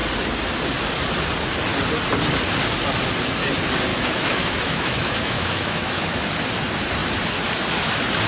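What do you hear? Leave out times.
Steady rush of choppy, splashing sea water churned by a large feeding dolphin pod, with wind noise on the microphone.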